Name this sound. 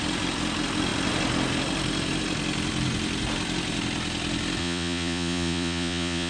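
motorcycle engine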